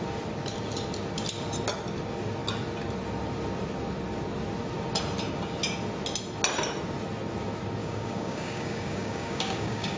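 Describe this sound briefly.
Kitchen utensils and cookware clinking and knocking in scattered groups of sharp taps over a steady background hum, as food is set up for steaming.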